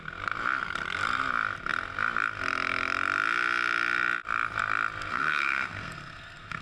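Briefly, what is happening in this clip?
A snow bike's dirt-bike engine being ridden hard.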